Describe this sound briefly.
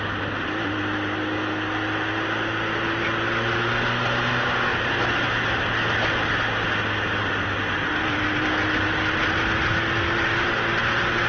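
Honda CBR1000F's inline-four engine running at a road cruise, rising gently in pitch a few times, under a heavy rush of wind over the microphone.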